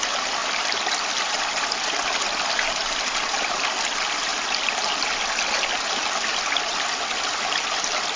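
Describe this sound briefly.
Small garden-pond waterfall trickling and splashing steadily into the pond.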